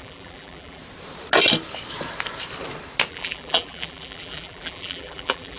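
Metal garden hand tools clinking and knocking together in a tool bag as a folding pruning saw is handled and put back among them: one louder clatter about one and a half seconds in, then scattered light clinks.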